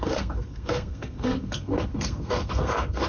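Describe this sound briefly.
Close-up mouth sounds of chewing a fresh Vietnamese spring roll of rice paper, shrimp, pork and lettuce.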